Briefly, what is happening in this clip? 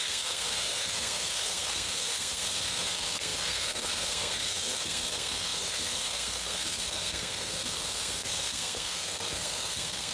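Food sizzling in hot oil in a pan while it is stirred.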